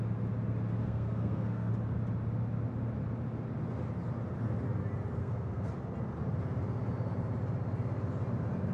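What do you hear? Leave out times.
Vehicle engine drone with tyre and road noise, heard from inside the cabin; the engine's pitch steps up and down several times as it runs.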